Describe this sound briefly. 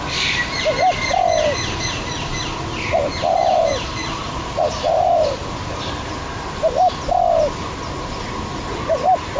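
Spotted dove cooing over and over, soft low coos in phrases of two or three notes.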